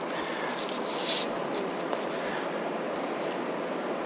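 Steady, quiet outdoor ambience: an even hiss with no distinct events, with a faint higher hiss swelling briefly about a second in.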